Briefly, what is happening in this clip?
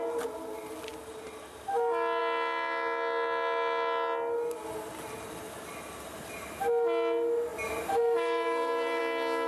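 Diesel freight train's air horn sounding the grade-crossing signal.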